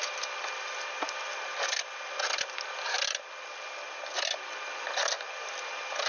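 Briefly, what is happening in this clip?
Tool work fastening a concession window frame into a trailer's metal wall.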